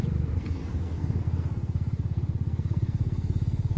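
Motorcycle engine heard from on board while riding. The throttle eases off about half a second in, and the engine then settles into a fast, even beat.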